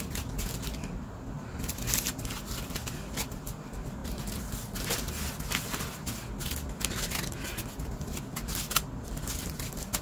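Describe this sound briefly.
Small plastic zip-lock bags of diamond-painting drills being picked up, shuffled and set down: faint, irregular crinkling and rustling of thin plastic with small clicks, going on throughout.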